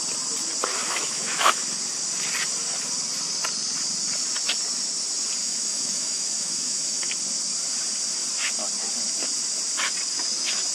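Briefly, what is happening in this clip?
Steady high-pitched insect chorus.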